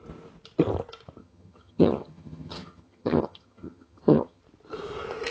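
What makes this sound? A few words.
gulping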